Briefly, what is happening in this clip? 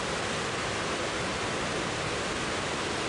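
Waterfall and shallow river rapids rushing steadily, an even wash of falling and churning water.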